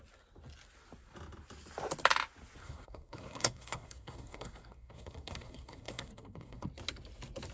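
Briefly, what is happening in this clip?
Screwdriver and plastic dashboard trim of a BMW E30 being worked by hand: scattered clicks, scrapes and rattles, with a few sharper clacks, as screws come out and the center console panel is pried and pulled loose.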